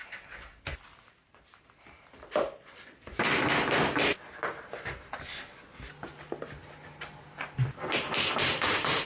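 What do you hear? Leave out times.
Rapid runs of sharp taps and knocks as flooring planks are tapped and knocked into place.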